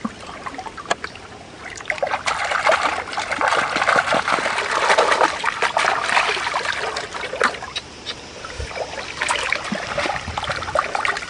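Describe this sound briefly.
Water splashing and trickling as hands dig and grope in the muddy bed of a shallow mangrove creek for mangrove clams, with many small sharp clicks among the splashes.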